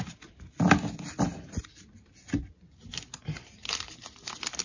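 Trading cards and a paper card-pack wrapper being handled: scattered short rustles and taps, with a louder burst of crinkling and tearing at the very end as the wrapper is opened.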